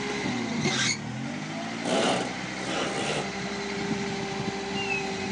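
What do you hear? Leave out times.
Turbocharged, fuel-injected Toyota 20R four-cylinder engine in a rock crawler, revving up and down repeatedly under load as the truck climbs steep rock.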